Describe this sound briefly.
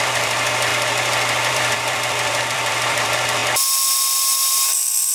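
Benchtop belt sander running with a steady high whine over the hiss of the moving belt.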